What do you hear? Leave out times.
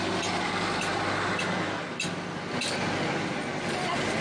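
Outdoor stall background.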